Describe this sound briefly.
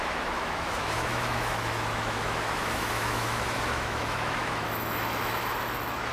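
Steady traffic noise from a busy multi-lane freeway, with many cars passing at speed.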